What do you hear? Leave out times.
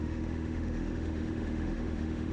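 Kawasaki Z750's inline-four through an SC-Project exhaust idling steadily.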